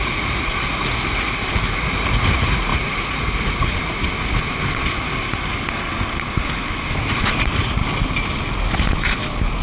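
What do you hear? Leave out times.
Van driving along, heard from a camera mounted outside by its mirror.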